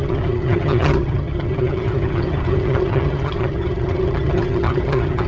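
Loader tractor's engine running steadily under load while pushing snow, heard from inside the cab, with a steady drone over the rumble. Scattered clicks and rattles, with a sharper knock about half a second in.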